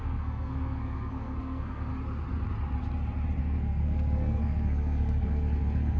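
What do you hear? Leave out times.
2020 Chevrolet Corvette Stingray's 6.2-litre V8 idling steadily, a low, even hum heard from behind the car near the exhaust.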